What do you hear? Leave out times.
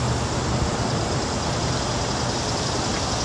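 Steady outdoor background noise: a low rumble with an even high hiss above it.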